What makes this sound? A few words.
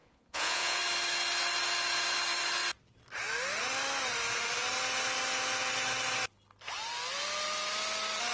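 drill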